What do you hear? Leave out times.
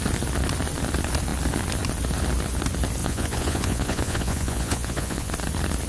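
Steady rain on tent fabric, a dense hiss with many small drops ticking on it. Gusts of wind swell and fade a few times.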